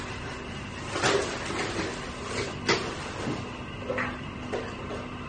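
A few light knocks and clicks, the two clearest about one and three seconds in, with fainter ones later, over low steady room noise.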